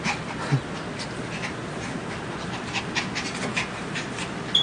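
Two dogs play-wrestling on a bare mattress: panting and snuffling with quick scuffling of paws and bodies on the mattress, a soft thump about half a second in, and a brief high squeak near the end.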